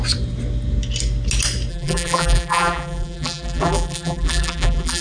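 Light, irregular clicks and rattles of small metal screwdriver bits being picked out of an iFixit Manta kit's bit tray and swapped on the driver, with some rustle of hands handling them.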